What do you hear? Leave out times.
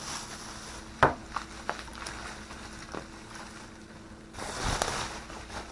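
Plastic bubble wrap rustling and crinkling as it is unwound by hand from a wooden rifle stock.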